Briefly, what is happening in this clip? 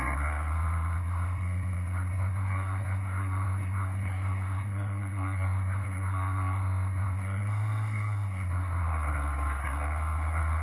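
Motor and propeller of a small low-flying aircraft, heard from on board.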